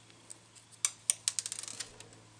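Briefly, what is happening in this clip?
Sparse light clicks and taps as the mounting screws are taken out of a laptop LCD panel's side brackets.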